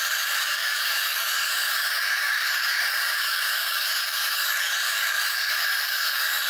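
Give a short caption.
Gas torch flame hissing steadily as it heats a crucible to fire its glaze.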